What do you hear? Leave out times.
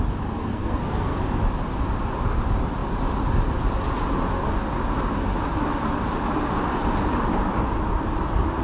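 Road noise while riding a fat-tire e-bike: tyre hum and wind on the microphone.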